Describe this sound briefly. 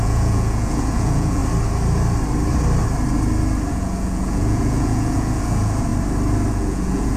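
Can-Am Defender HD10 side-by-side's V-twin engine running steadily as the vehicle drives along a dirt trail, its pitch wavering a little with the throttle.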